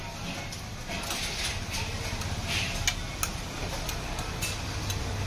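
A metal knife clinking against an aluminium tray as dhokla squares are lifted onto a steel plate: several short sharp clicks over a steady low rumble of street traffic.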